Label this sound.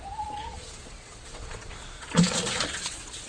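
water pouring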